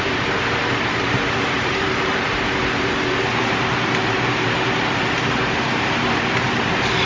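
Electric room fans running: a steady rush of air noise with a faint low hum underneath.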